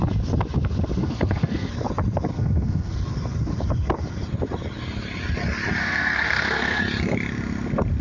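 Wind buffeting the microphone over the rumbling running noise of a moving vehicle. A steadier, higher-pitched hum rises for a few seconds about halfway through.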